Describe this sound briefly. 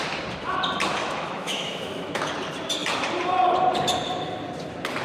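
A hard pelota ball is struck by bare hands and smacks off the walls and floor of an indoor trinquet court during a rally, giving a run of sharp impacts that echo in the hall. Voices call out between shots.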